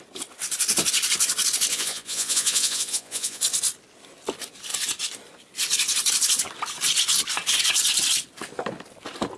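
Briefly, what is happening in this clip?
Hand wire brush scrubbing rusty, wet air-compressor parts.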